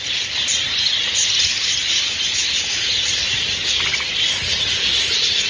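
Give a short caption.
A large flock of budgerigars chattering continuously, with wings flapping as birds flutter on and off the feeding trays.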